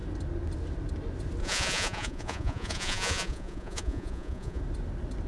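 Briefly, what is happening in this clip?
Freight train cars rolling past at a crossing: a steady low rumble of wheels on rail with scattered clicks as wheels pass over rail joints.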